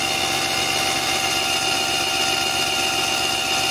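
1987–88 Mercury outboard with ADI ignition turning over at a steady speed, a constant mechanical whine over a low rumble, during an idle timing check. The timing reads about 8 degrees, past the 4–6° ATDC spec.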